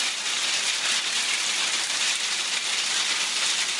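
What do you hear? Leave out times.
A storm of hail and heavy rain pelting wet pavement and grass, heard as a dense, steady hiss that doesn't let up.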